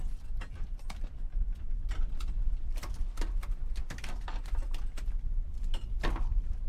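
Working noise on a small aluminium cod-jigging boat: a steady low rumble under many irregular short clicks and knocks of fishing gear on deck.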